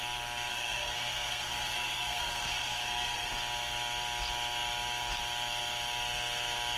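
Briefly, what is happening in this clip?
Steady electric motor hum with a whine of several pitches held throughout, and a few light knocks.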